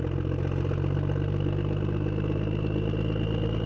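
Engine idling steadily, with a thin high whine that rises slowly in pitch.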